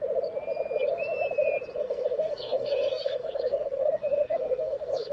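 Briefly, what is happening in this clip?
Black grouse lek: a continuous bubbling, rolling chorus of displaying blackcock.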